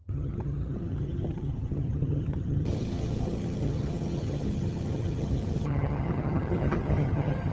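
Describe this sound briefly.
Train running, heard from inside the carriage.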